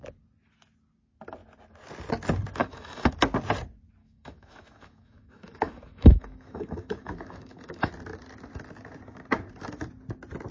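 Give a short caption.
Handling of a boxed prize figure's packaging.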